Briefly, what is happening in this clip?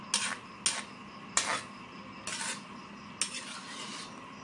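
Metal spatula knocking and scraping against a metal wok while stirring bottle gourd and pork in broth.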